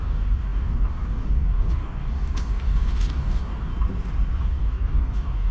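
A few light metallic clicks as a steel caliper is set against the work on a lathe, over a steady low rumble.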